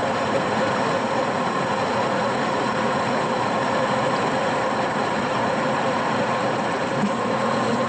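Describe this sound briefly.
Monarch engine lathe running under a heavy roughing cut on a steel bar, the gear drive's steady hum mixed with the hiss of the tool peeling off chips.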